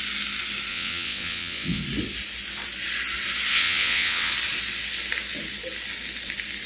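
Spinach and onion sizzling in a hot frying pan, a steady hiss. About halfway through, beaten eggs are poured over the greens and the sizzle swells.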